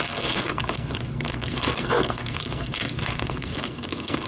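A trading-card pack's foil wrapper being torn open and crinkled by hand, an irregular crisp crackling with louder bursts of tearing.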